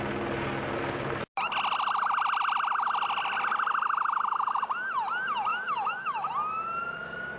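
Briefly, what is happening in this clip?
A helicopter runs overhead as a steady drone.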